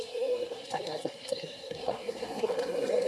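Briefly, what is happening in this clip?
Scuba diver's regulator breathing underwater.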